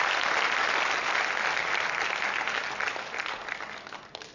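Audience applauding, the clapping thinning and fading out over the last second or two.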